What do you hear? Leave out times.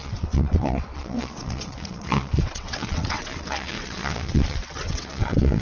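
A dog playing with a ball in snow: short, irregular grunts and snuffles with scuffing sounds.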